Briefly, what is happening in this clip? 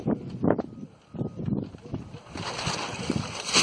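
Tyvek sail rustling and crackling as a homemade steel-tube land-yacht trike rolls slowly.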